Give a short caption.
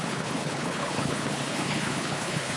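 Steady outdoor background noise of wind and distant motor traffic, with no distinct sound standing out.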